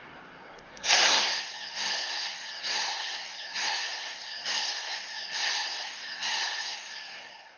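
Dyson cordless handheld vacuum's motor starting with the trigger pulled, then pulsing: its whine surges up and drops back about once a second, seven times. This is the on-off "breathing" fault in which it won't hold suction, which in most cases comes from a clogged filter.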